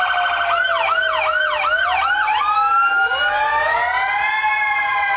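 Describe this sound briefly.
Several emergency-vehicle sirens sounding at once from fire apparatus, a chief's SUV and an ambulance driving past in a line. Long wails rise and slowly fall, overlapping one another.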